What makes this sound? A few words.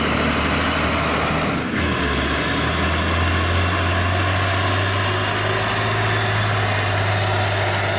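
tractor engine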